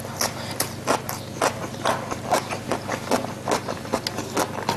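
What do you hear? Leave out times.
Close-miked eating by hand: a person chewing mouthfuls of chicken curry and basmati rice, with many short sharp clicks and smacks throughout, over a steady low hum.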